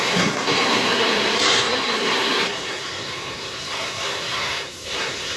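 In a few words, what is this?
kitchen mixer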